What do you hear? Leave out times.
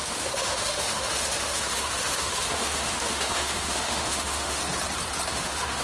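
Live-steam model locomotive and its wagons running on a raised garden track.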